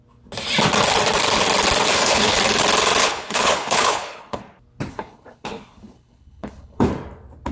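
Cordless DeWalt impact driver hammering in the splash-shield screw for about three seconds, then a brief second burst to snug it. A few light clicks follow, with one sharp snap near the end as a plastic push clip is pressed in.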